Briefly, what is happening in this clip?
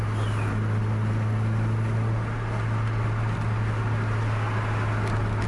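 Car cruising at highway speed, heard from inside the cabin: a steady engine drone over tyre and road noise.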